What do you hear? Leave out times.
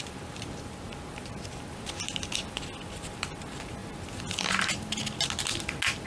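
Sheets and rolled tubes of paper being handled: irregular rustling and crinkling, with scattered sharp clicks and light taps as the tubes are put down on a wooden table.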